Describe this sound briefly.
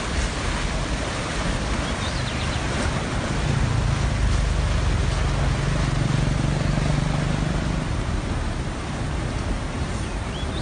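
A flooded stream rushing past in a steady, even wash of water noise.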